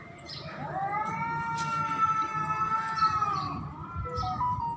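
Cat's long, drawn-out yowl, starting about a second in and held for nearly three seconds before falling away, followed by shorter wavering notes near the end. It is the threat yowl of a cat squared off face to face with another cat.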